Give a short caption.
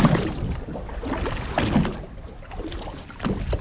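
Wind on the microphone and water rushing along the hull of a fishing boat at sea.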